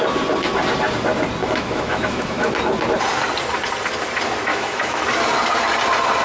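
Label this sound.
scissors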